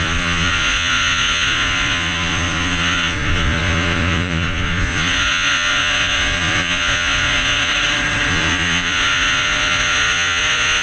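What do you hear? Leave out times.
Sherco dirt bike's two-stroke engine, fitted with a 75 cc MVT kit and MVT expansion exhaust, running at high revs on the move, its pitch stepping up and down, with heavy wind rushing over the microphone.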